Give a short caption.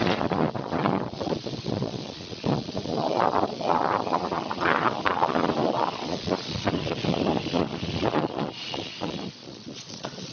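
Wind buffeting the microphone: a loud, uneven rushing noise that surges and dips.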